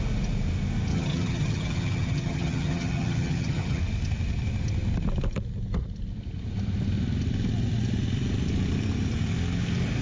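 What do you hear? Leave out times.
Quad bike (ATV) engine running steadily under way, heard from the rider's position, with the engine note rising and falling as the throttle changes.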